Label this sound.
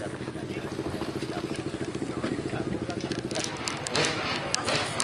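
motorcycle engine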